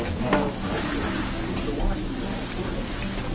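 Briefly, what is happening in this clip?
Indistinct voices of people talking in a small room over a steady low hum.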